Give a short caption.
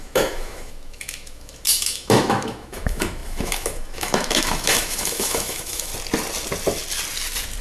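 Wrapping and cardboard being torn open on a sealed box of trading cards.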